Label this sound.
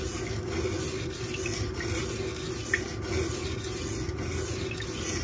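sharpening stone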